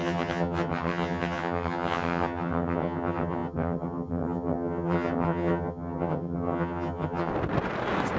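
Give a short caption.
Wind buffeting the camera's built-in microphone: a loud, gusty rumbling noise that rises and falls throughout.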